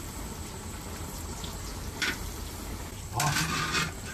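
Cassava cakes deep-frying in a pan of hot oil, with a steady sizzle. A sharp clink from a utensil comes about two seconds in, and the sizzling turns louder and more agitated near the end as the cakes are stirred or lifted.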